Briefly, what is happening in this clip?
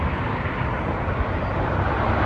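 Road traffic passing on the street.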